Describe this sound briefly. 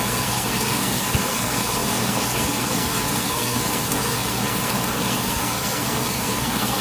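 Water bubbling steadily in a tub of goldfish fry, over a constant low hum.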